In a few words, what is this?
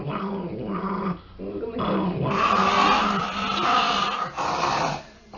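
dog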